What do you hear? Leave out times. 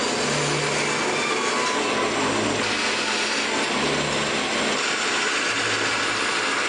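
Bandsaw running steadily while its blade cuts through plywood.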